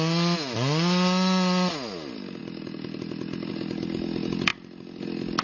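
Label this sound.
chainsaw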